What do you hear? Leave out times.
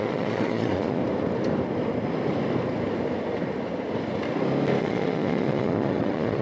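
Motorcycle engine running under way.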